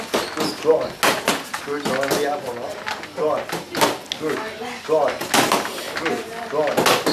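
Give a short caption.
Boxing gloves striking leather focus mitts.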